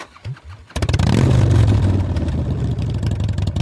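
Harley-Davidson V-twin motorcycle being started: a brief crank, then the engine catches about a second in with a quick rev and settles into a steady, rapidly pulsing idle.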